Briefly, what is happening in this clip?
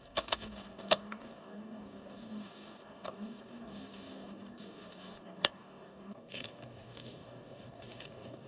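Workshop handling sounds: scattered scrapes and rubbing with short clicks and knocks as tools and materials are moved about on a workbench.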